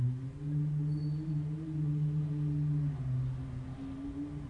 Xihu Township, Changhua County - The sound of the wind
The sound of the wind, In the hotel
Zoom H6 MS
Changhua County, Taiwan, March 2014